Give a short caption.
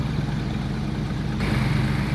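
A vehicle engine idling steadily nearby.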